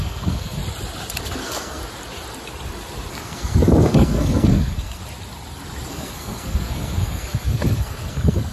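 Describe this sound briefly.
Wind buffeting a phone's microphone in irregular low gusts.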